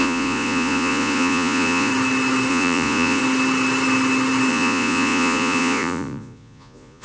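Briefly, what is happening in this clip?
Countertop blender motor puréeing chopped onions in chicken-breast broth.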